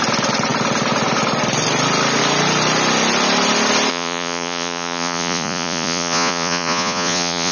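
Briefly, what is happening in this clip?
Honda GX200 single-cylinder four-stroke engine on a water pump running steadily after a rebuild with new piston rings.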